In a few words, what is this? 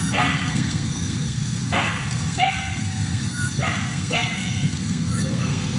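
animal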